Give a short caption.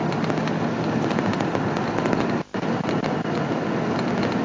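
A game-drive vehicle driving along a rough dirt bush track: a continuous dense crackling rattle and noise, with a low engine drone that comes and goes.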